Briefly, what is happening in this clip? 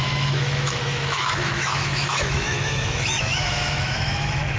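Losi Promoto-MX 1/4-scale electric RC dirt bike riding around, its motor whine rising and falling in pitch with speed, over a steady low hum.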